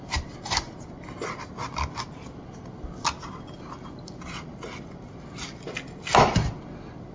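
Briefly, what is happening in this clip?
Kitchen knife cutting through a red bell pepper and striking a wooden cutting board.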